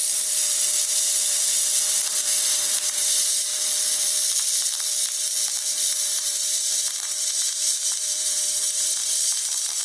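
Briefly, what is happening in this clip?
MIG/MAG welding arc on 304 stainless steel with 1.2 mm 308L solid wire, a steady crackling hiss.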